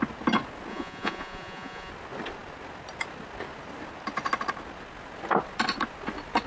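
Scattered metal clicks and clinks as a clamp is set on the steel drill press table and its bolt tightened with an open-end wrench. There is a quick run of small ticks a bit past halfway and a sharp knock near the end.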